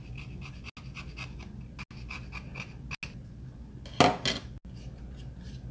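Steel blade scraping a wooden Lee Enfield handguard in quick repeated strokes, taking off old cosmoline, with two louder, harder strokes about four and a half seconds in.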